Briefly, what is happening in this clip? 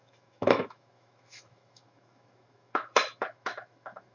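A small white cardboard box of trading cards being opened and handled.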